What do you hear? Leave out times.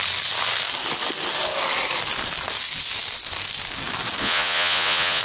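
Salmon fins and frogs sizzling in oil on a hot grilling stone over charcoal.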